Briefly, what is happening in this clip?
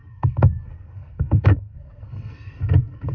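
A few dull hollow knocks and scrapes of hands and a plastic waterer cup against the wall of a plastic trash can as the cup is twisted into its hole, heard from inside the can.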